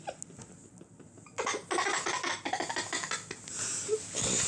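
A child's stifled giggling: quick breathy pulses of laughter, about five a second, starting about one and a half seconds in, with another short burst near the end.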